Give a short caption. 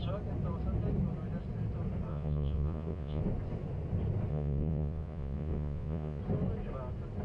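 Running noise of a 285-series electric sleeper train heard from inside a sleeper compartment: a steady low rumble of the wheels on the rails.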